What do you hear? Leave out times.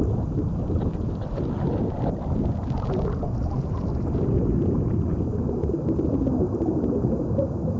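Underwater ambience in a shallow reef lagoon: a steady low rumble of moving water with faint scattered clicks.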